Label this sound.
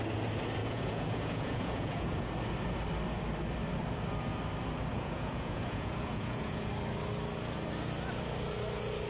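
aircraft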